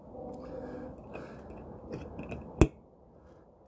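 Wire bail clamp of a glass swing-top jar snapping shut to seal the lid: one sharp click about three-quarters of the way in, after faint handling sounds.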